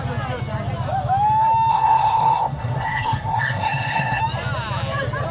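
Motorcycle engine running steadily in a burnout pit, a continuous low rumble, with spectators shouting and whooping over it. There is one long held whoop about a second in, more calls around the middle, and another near the end.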